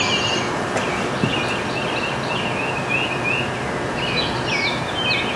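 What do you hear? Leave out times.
Songbirds chirping outside, a continual run of short, quickly falling chirps, over a faint steady background hum.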